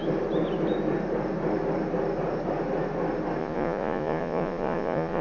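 A steam-hauled train rolling by on the rails: a steady rumble of wheels and cars.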